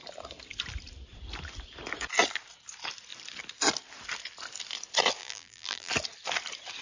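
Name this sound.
mud footsteps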